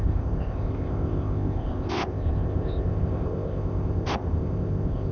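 Handheld two-way radio giving two short bursts of static, a couple of seconds apart, while waiting for an answer to a call, over a low steady motor hum.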